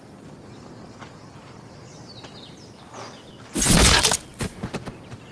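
A machete swung hard through a wicker training dummy: one loud whooshing chop about three and a half seconds in as the blade cuts the dummy's head off, followed by a few lighter clicks. Faint bird chirps before it.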